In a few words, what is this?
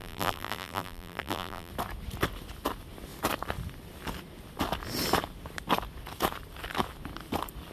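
footsteps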